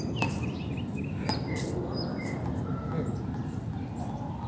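Small birds chirping in short scattered notes, with a few sharp knocks of the frontenis ball, about half a second and one and a half seconds in.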